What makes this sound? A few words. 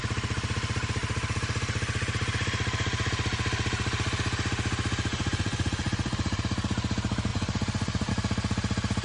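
motorcycle engine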